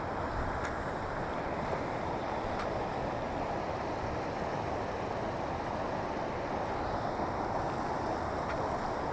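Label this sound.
river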